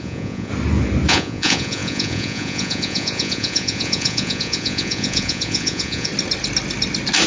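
Sony TC-K77R cassette deck's transport keys clicking. The tape then winds at speed for about five seconds, with a rapid even ticking and a faint steady whine, and stops with a loud mechanical clunk about seven seconds in. Another key clicks near the end.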